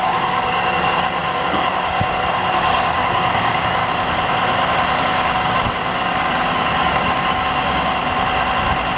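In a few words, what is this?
fluid pump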